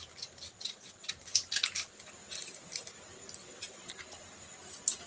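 A plastic sachet crinkling and crackling as it is handled and torn open by hand, in quick irregular clicks. The crackling is densest about one and a half seconds in, with one sharper click near the end.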